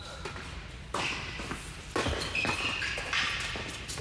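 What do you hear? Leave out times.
A doubles tennis rally: tennis balls struck by rackets and bouncing on the hard court, about a half-dozen sharp hits.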